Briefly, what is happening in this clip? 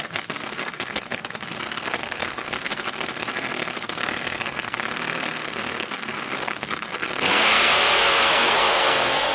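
Fuel-injected fuel altered drag car's engine running with a rough, crackling note.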